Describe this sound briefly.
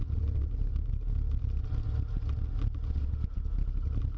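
Speedway derby car's engine heard from inside the car, revving up and down under a constant heavy low rumble.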